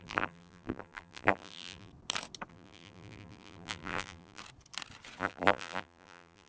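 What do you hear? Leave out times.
Small hardware of an aluminium guitar-pedal enclosure being taken apart by hand: screws, knobs, jack nuts and washers clicking, scraping and jangling against the metal case and the work surface. The sounds come as many short, separate clicks and rustles.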